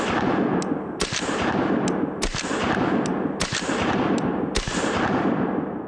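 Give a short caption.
A string of about eleven shots from a compensated Staccato 2011 9mm pistol, fired at an uneven pace, with a heavy rolling boom that fills the gaps between shots and fades out after the last one.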